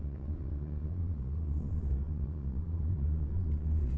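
Car engine and road noise heard from inside the cabin: a steady low rumble that grows louder towards the end as the car accelerates away from the roundabout.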